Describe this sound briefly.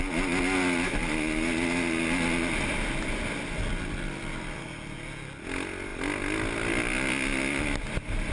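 Motocross bike engine heard from an onboard camera, revving up and dropping back again and again as the rider accelerates down straights and backs off for corners.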